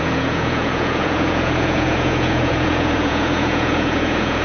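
BA05 clay brick extrusion machine running steadily, a constant low hum with an even mechanical noise over it. The clay feed is used up, so it is running without clay going through.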